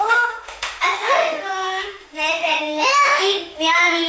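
A young girl's high voice, drawing out long held notes, with a couple of sharp hand taps near the start.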